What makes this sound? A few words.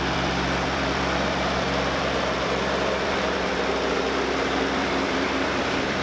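tractor engine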